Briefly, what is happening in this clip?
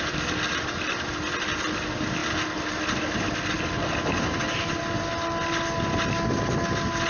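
Wind and tyre noise picked up while riding a bicycle on pavement, with a faint steady hum underneath.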